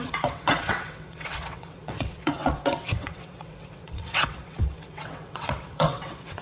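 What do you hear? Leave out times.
A white pestle pounding and pressing shredded green papaya and salted crab in a stainless steel bowl, used in place of a mortar, while a spoon tosses the salad: irregular knocks and clinks against the metal bowl with wet mashing between them.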